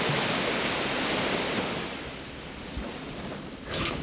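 Small sea waves washing onto a sandy beach: a steady rush of surf that swells and then fades away over the last couple of seconds.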